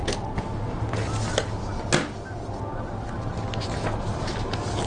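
A steady low hum with scattered short clicks and knocks. The sharpest knock comes about two seconds in.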